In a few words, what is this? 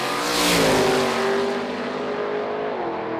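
car engine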